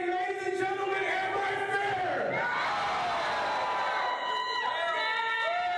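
Wrestling crowd chanting and yelling in long drawn-out calls.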